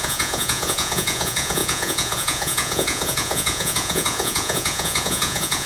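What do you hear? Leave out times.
Stuart S50 model steam engine running on compressed air, its exhaust giving a quick, even beat of puffs.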